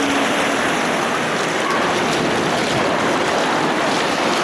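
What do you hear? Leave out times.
Harbour ambience beside a berthed car ferry.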